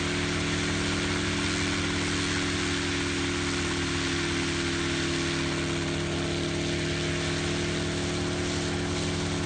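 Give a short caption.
RotorWay Scorpion helicopter with a Subaru engine conversion running on the ground, main and tail rotors turning.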